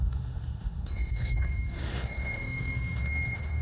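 A high, bright metallic ringing like a small chime, struck about three times roughly a second apart, each ring lingering. A steady low rumble runs underneath.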